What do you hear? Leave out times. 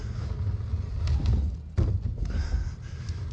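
Dirt jump bike being ridden over a dirt track.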